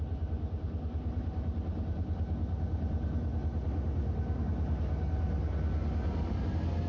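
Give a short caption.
EMD GP38-2 diesel-electric locomotive approaching and passing close by, its non-turbocharged V16 diesel engine running with a rhythmic low throb.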